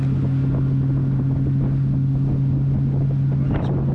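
Motorboat engine running at a steady speed, a steady low hum, with wind buffeting the microphone. Near the end the hum weakens and breaks up, and rough wind and water noise take over.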